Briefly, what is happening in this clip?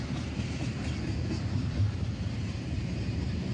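Norfolk Southern freight train of autorack and double-stack intermodal container cars rolling past: a steady rumble and clatter of steel wheels on the rails, unbroken throughout.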